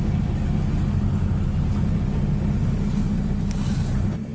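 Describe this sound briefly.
Drift car's engine revving up and down over and over as the car is slid through a cone course.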